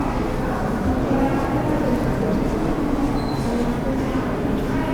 Sitting on a bench at the Aranda De La Parra hospital and then walking through various areas of the ground floor / first floor.
I made this recording on march 19th, 2022, at 1:04 p.m.
I used a Tascam DR-05X with its built-in microphones.
Original Recording:
Type: Stereo
Esta grabación la hice el 19 de marzo de 2022 a las 13:04 horas.
Usé un Tascam DR-05X con sus micrófonos incorporados.